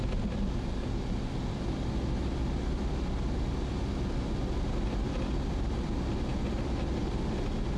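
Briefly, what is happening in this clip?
A car driving at a steady speed, heard from inside the cabin: an even rumble of engine and tyre road noise with a low hum.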